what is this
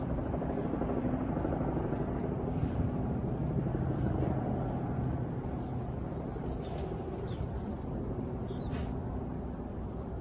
Soundscapes > Urban
Helicopter over Backyard
backyard, birds, field-recording, helicopter, summer